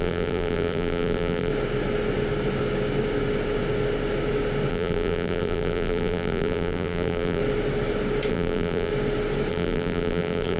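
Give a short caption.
Steady fan-like hum with a constant mid-pitched tone.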